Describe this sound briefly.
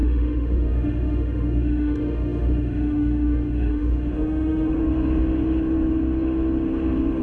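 Fishing boat's motor running steadily at planing speed, with a low rush of wind and water along the hull.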